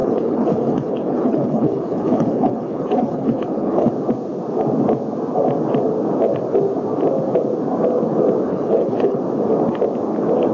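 Recorded human heartbeats played loud over loudspeakers, many overlapping into a steady low rumble with a long echo from a vast hall.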